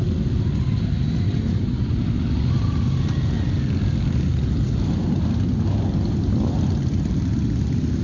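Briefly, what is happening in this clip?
A dense column of motorcycles (sport bikes, cruisers and scooters) riding slowly past in a mass ride-out. Many engines make a steady low rumble, with individual bikes revving up and down as they pass.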